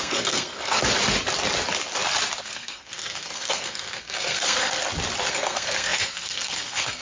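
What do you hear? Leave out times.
Plastic packaging crinkling and rustling in irregular bursts, with small knocks, as a statue figure is unwrapped and taken out of its box.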